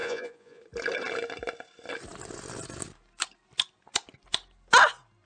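A person drinking through a straw from a glass jar: hissy slurping sips for about four seconds, then several short sharp clicks, and a brief high-pitched vocal sound near the end.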